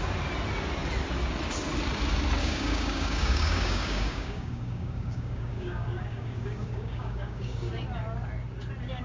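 Street traffic with a low rumble from an articulated city bus pulling up, a short vehicle horn toot just after the start, and a brief hiss about one and a half seconds in. About halfway through the sound cuts to a bus cabin: the bus's steady low engine hum heard from inside, with faint voices.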